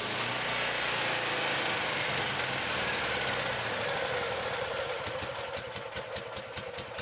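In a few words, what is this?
car engine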